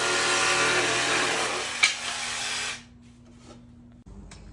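Handheld power tool cutting through plywood, running steadily with a sharp crack about two seconds in, then shutting off about three seconds in. Only faint clicks of handling follow.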